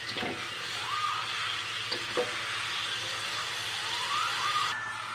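Fish pieces in a thick chili-turmeric sauce sizzling in a metal wok while a spatula stirs them, with a few light knocks and scrapes of the spatula against the pan. The sizzling cuts off sharply near the end.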